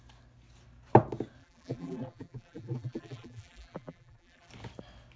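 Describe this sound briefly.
Scattered thumps and knocks with rustling of bedding and clothes as a bed is cleared by hand.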